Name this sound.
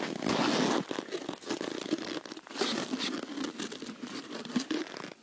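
clothing rustle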